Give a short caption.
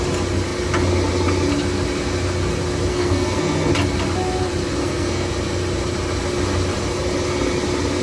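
Rolling mill running steadily as a silver strip is fed between its steel rollers.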